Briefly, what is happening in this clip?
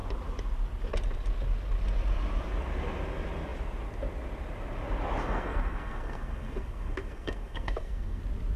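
Urban road traffic heard from a bicycle-mounted camera: a steady low rumble of engines from the bus and cars close by.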